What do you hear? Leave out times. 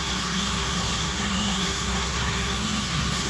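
Tractor engine running steadily while driving a New Holland rotary disc mower that is cutting alfalfa.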